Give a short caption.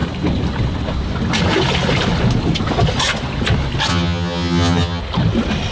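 Wind buffeting the microphone and sea water washing around a small fishing boat offshore, with several sharp knocks and clicks on board.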